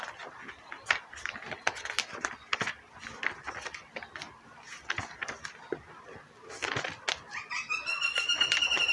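Pages of a paperback textbook being turned and leafed through, with soft paper rustles and small clicks. About seven and a half seconds in, a single pitched animal call is held for about two seconds, louder than the paper sounds.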